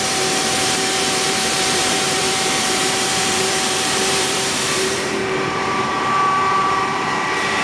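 Ekomak electric rotary screw air compressor running: a loud, steady machine drone with two steady tones through it. About five seconds in, the hissy top end falls away.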